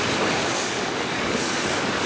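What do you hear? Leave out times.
Freight train's tank cars and double-stack container well cars rolling past at close range: a steady loud rolling noise with a continuous run of wheel clicks.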